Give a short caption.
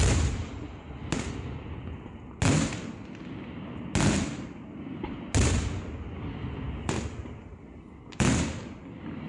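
Aerial fireworks shells bursting in a steady barrage.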